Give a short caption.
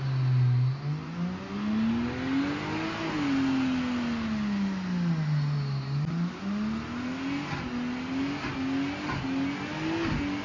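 Nissan Skyline R33 doing a skid, its rear tyres spinning and squealing on concrete.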